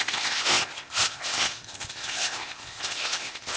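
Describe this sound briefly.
Thin paper burrito wrapper crinkling and crackling as it is unfolded by hand.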